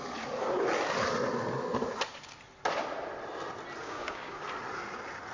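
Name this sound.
skateboard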